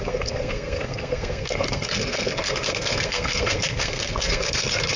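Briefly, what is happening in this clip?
A motor vehicle passing by.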